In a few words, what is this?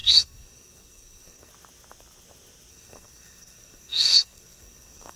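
whistle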